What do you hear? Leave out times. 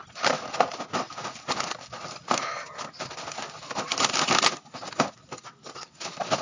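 Empty plastic bottles crinkling, crackling and knocking together as they are gathered and stuffed by hand into a woven plastic sack, a dense irregular run of crunches.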